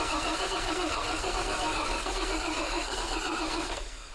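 The 1949 White Super tow truck's engine cranking over on its starter in an attempt to start it after long sitting, with fuel poured down the carburetor. The cranking goes on with an even rhythm and stops about four seconds in.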